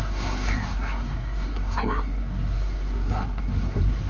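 Steady low rumble of a car heard from inside the cabin, with a few faint words of speech about two seconds in.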